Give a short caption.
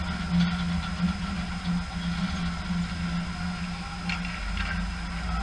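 Ice rink ambience: a steady low machinery hum with a fainter high tone, and a few faint scattered clicks and knocks from play on the ice.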